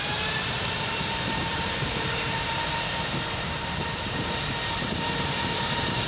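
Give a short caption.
Airbus A380's four Rolls-Royce Trent 900 turbofans spooling up for takeoff.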